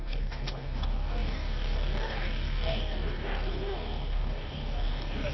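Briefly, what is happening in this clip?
Heavy vehicle engine running steadily, a loud low drone.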